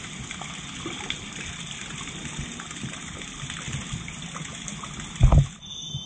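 Steady high hiss of jungle ambience, with one loud thump about five seconds in. Near the end it switches abruptly to a steady shrill drone of forest insects, like drilling.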